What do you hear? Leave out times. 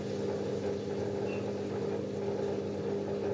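LG F10A8HDS5 front-loading washing machine with water rushing in its drum over a steady hum.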